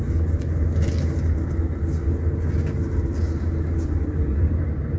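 Scania truck's diesel engine running at a steady low rumble, heard from inside the cab as the truck reverses slowly.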